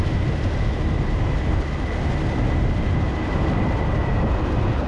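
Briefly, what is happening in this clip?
Motor scooter running under way, with a steady rumble of engine, wind and road noise. A thin high whine holds steady.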